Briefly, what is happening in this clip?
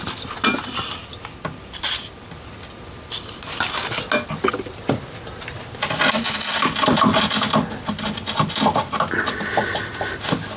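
Air chisel hammering on a stuck stabilizer-bar-to-lower-control-arm bolt, driving it out as it starts to move.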